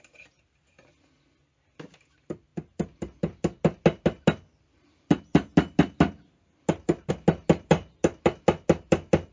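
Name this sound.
mallet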